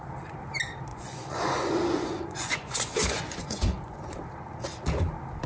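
A latex balloon being blown up by mouth: one long breath blown into it about one and a half seconds in, with a brief rubbery squeak before it, then a few knocks and handling sounds as the inflated balloon is held shut.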